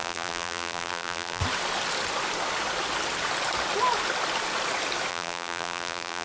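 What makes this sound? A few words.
stream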